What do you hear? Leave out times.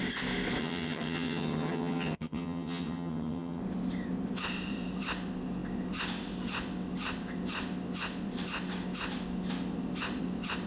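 Cold welding machine's tungsten arc firing spot welds along a seam: each spot a sharp snap.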